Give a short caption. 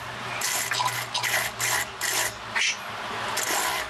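Chiffon fabric rustling as it is gathered, shifted and smoothed by hand, in a string of short irregular swishes.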